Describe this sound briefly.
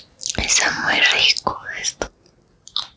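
Close-miked chewing of a sugar-coated gummy candy.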